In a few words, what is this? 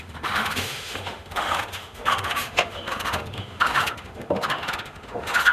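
marking tool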